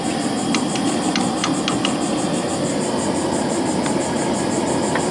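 Steady hiss and rumble of a gas burner under a pot of boiling crab boil, with a few light metal clicks from the ladle and strainer basket about a half to one and a half seconds in.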